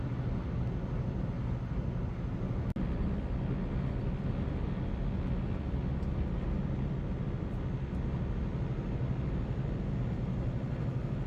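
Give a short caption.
Steady drone of a semi truck's engine and tyre and road noise, heard inside the cab while cruising at highway speed.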